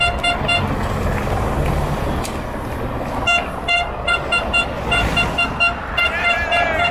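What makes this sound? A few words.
horn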